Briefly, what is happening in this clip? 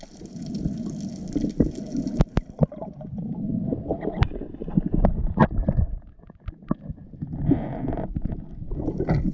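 Sea water sloshing and gurgling around a waterproof camera at the surface, with many scattered knocks and clicks. Stretches of high hiss come and go a few times.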